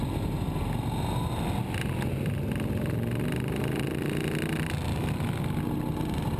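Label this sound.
motorcycle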